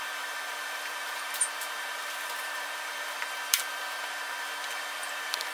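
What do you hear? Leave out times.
Steady machine hum with a faint high whine, broken by a few light clicks and taps.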